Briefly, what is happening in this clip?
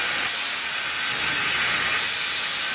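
Steady hissing factory noise from ketchup cooking kettles and their motor-driven stirrers running.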